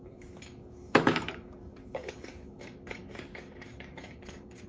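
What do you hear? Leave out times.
Sparse light clicks and knocks from a reagent bottle, a pipette and glassware being handled on a stainless steel bench while starch indicator is added to a wine sample.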